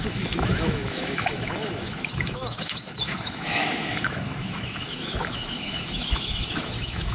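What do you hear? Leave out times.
Birds chirping and singing faintly in the shoreline trees over quiet open-air background noise, with a few light clicks.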